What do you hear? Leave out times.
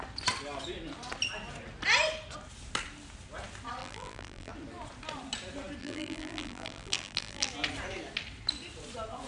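Badminton rackets striking a shuttlecock, sharp cracks at irregular intervals throughout, with footfalls on the wooden court, echoing in a large sports hall. Voices talk in the background.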